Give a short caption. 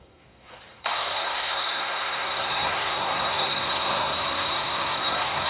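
Knocks and clatter of a rusted metal garden butterfly being handled on a wooden workbench.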